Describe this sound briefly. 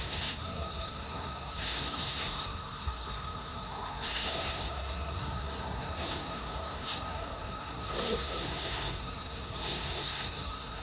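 Aerosol spray-paint can sprayed in short bursts.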